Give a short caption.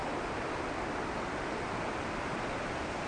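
Steady rush of strong wind and breaking lake waves.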